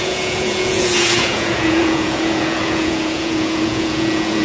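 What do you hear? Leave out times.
Steady machine hum with one constant tone.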